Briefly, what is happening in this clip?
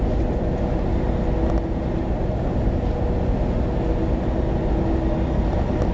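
Cab noise of a moving semi-truck: a loud, steady low rumble of engine and road with a constant hum over it.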